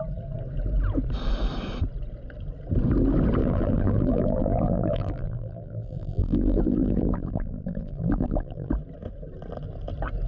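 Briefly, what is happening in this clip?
Scuba diver breathing through a regulator underwater: hissing inhalations alternate with louder gurgling rushes of exhaled bubbles, several breaths over a steady low rumble of water.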